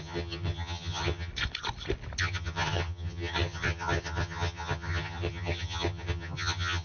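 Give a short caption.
Freezer frost being chewed close to the microphone: dense, crisp crunching of soft, dry frost bites and chunks.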